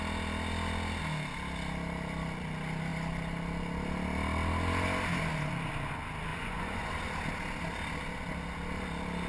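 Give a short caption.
BM Motard 200 supermoto's engine running on the move, its revs rising and falling several times as the rider works through the gears, with wind noise on the microphone.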